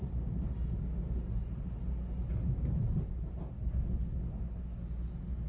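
Steady low rumble, with a few faint soft noises over it.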